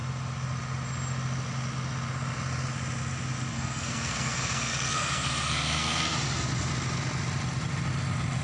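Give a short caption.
Slow uphill traffic: a laden cargo truck's diesel engine running steadily under load, growing louder as it climbs nearer.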